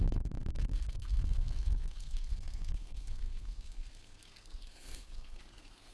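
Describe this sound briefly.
Water trickling and pouring into a garden koi pond, a steady splashing wash.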